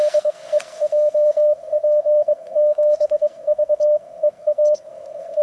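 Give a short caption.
Morse code (CW) from an Icom IC-705 ham transceiver: a single steady beep keyed on and off in dots and dashes, over band hiss heard through a narrow CW filter. A few brief rushes of broad noise come and go under it.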